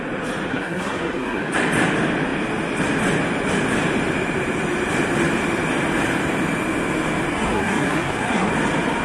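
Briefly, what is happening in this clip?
Metro train approaching through the tunnel into an underground station.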